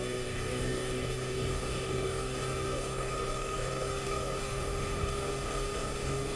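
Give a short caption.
Kawasaki Z900RS's inline-four on its stock exhaust, heard from the rider's seat at highway speed.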